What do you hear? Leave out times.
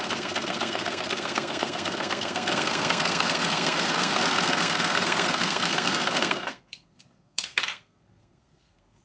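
Success Lucie overlocker stitching a rolled hem, running steadily with dense machine chatter.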